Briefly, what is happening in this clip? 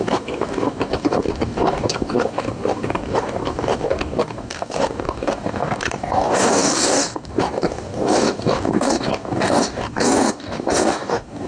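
Close-miked eating sounds of flower buns and pepper japchae: continual chewing and biting with crunches.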